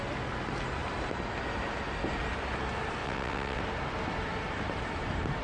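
Steady rain falling on leaves and a wet boardwalk over a constant low rumble, with a few sharp drop hits, the loudest about a second in and again shortly before the end.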